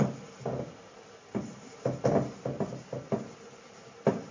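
Dry-erase marker squeaking and scratching across a whiteboard as words are written, in a series of short strokes.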